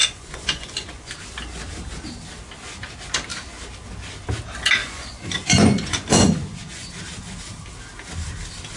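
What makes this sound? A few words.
wrench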